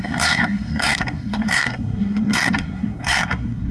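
Hand ratchet turning the Torx T30 screws of a Can-Am Ryker's tail-light mount, clicking in short strokes about every half second to second, over a steady low hum.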